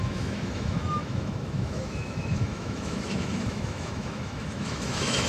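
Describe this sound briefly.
Heavily loaded semi truck with a lowboy trailer rolling past, with a steady low diesel rumble.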